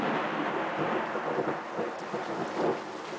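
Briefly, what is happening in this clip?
Steady rain.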